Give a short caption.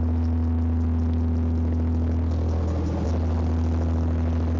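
Loud, steady drone of a fishing boat's engine under way.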